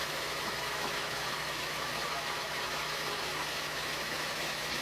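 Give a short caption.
The petrol engine of a swing-blade portable sawmill running steadily.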